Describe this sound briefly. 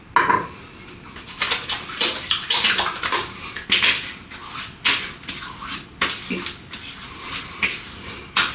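Hands slapping and patting aftershave onto the face and neck: a run of irregular sharp slaps on wet skin.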